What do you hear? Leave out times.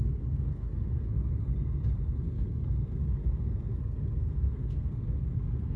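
Scania Irizar Intercentury 12.32 bus's diesel engine heard from inside the cabin, idling steadily while the bus stands still.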